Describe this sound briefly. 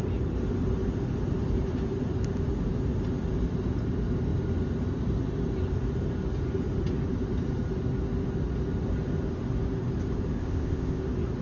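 Steady cabin noise inside an Airbus A321neo in flight: the drone of its Pratt & Whitney PW1100G geared turbofan engines and the rush of air past the fuselage, with a constant low hum and no change in level.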